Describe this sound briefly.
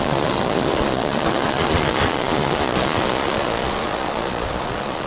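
Ocean surf washing up a sandy beach among rocks.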